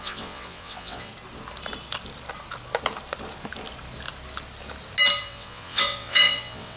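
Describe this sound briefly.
A metal spoon clinking against a dinner plate, a string of short, sharp ringing taps at irregular intervals, four of them loudest.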